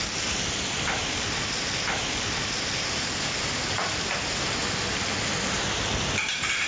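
Fish and seafood sauce sizzling steadily in a frying pan on a gas burner, with a few faint clicks and a brief clatter near the end.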